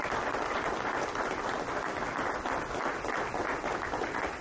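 Applause from a small audience in a meeting room: many individual hand claps heard distinctly.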